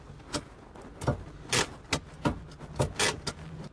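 Car handbrake lever ratchet clicking: a run of about a dozen sharp clicks, unevenly spaced, as the lever is worked to check how many notches it travels.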